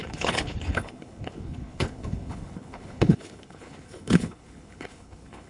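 Wind rumbling on the microphone, with scattered crackles and two sharp thumps about a second apart near the middle.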